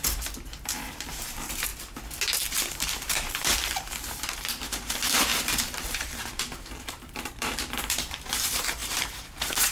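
Gift wrapping paper crinkling and rustling as it is handled and peeled off a box. The crackles come unevenly, with sharper ones about three and a half and five seconds in and a busier run near the end.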